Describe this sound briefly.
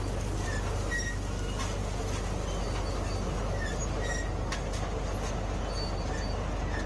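Punni Grain Cruiser combine harvester with a mustard-cutter header working at close range: a steady engine drone under the rattle of the header and threshing machinery, with short high squeaks now and then.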